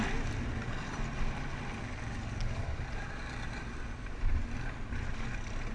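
Quad bike (ATV) engine running with a steady low rumble as the quad rides over a stony riverbank.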